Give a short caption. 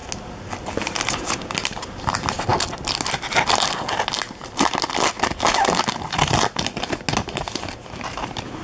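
Plastic wrapper of a 2010 Topps Series 2 baseball card pack crinkling and tearing open in the hands, a dense, irregular run of crackles.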